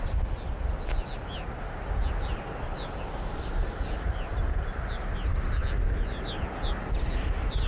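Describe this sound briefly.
Small birds chirping over and over in short falling chirps, with wind gusting against the microphone in low rumbles that come and go.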